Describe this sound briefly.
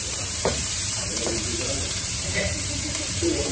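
Garlic and dried chilies frying in oil in a nonstick wok.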